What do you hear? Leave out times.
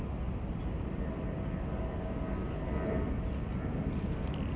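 Steady low outdoor rumble, with no clear rhythm, and a few faint short high sounds scattered through the latter half.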